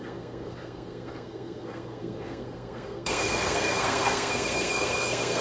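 A forced-air pet grooming dryer, blown through a hose onto a wet dog's coat, switches on suddenly about two-thirds of the way in: a loud steady rush of air with a high whistle. Before it, a low hum with faint brush strokes about three a second.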